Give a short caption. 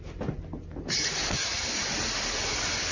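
Carpet pre-spray sprayer hissing steadily as cleaning pre-treatment is misted onto the carpet to break down the dirt.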